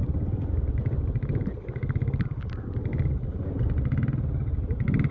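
Motorcycle engine running at low speed with a steady stream of firing pulses, easing off briefly about two seconds in. A few light knocks and rattles come from the bike riding over the rocky, muddy track.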